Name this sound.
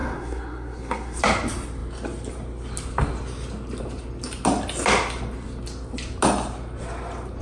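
cutlery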